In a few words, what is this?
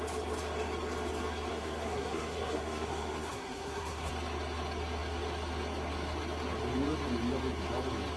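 lathe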